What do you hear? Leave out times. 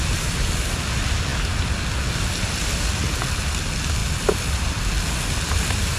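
Wind rumbling on the microphone over a steady outdoor hiss.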